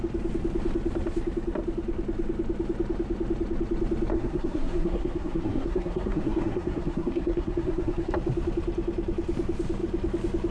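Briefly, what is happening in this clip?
A boat motor running steadily at low speed, an even hum with a fine rapid pulse that holds without change.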